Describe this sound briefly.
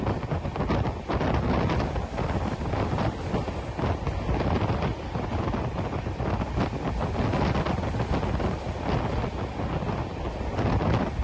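Express train coach running at speed: steady rail rumble with rapid wheel clatter and wind buffeting the microphone.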